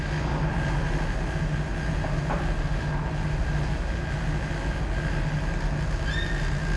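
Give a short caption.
Steady mechanical hum of running lab equipment.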